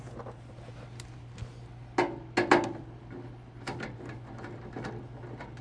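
Handling noise from unscrewing and lifting an old furnace control circuit board off its sheet-metal mounting: a few short, sharp clicks and knocks, the loudest pair a little after two seconds in, over a steady low hum.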